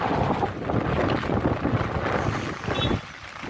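Floodwater splashing and rushing, with wind buffeting the microphone. A brief high chirp comes about two and a half seconds in.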